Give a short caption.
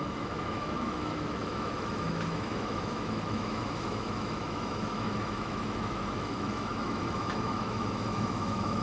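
Steady supermarket background noise.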